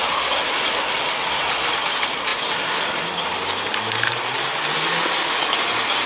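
Gauge 3 model 14xx tank locomotive and coal wagons running on garden track with a steady hiss, and a few sharp clicks about four seconds in.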